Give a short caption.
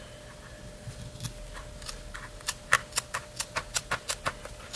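Scissors cutting through a sheet of leather in short, irregular snips.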